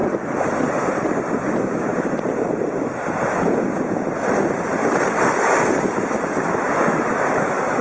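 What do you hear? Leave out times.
Sea surf breaking and washing over the rocks of a rocky shore: a continuous rushing noise that swells and eases as each wave comes in.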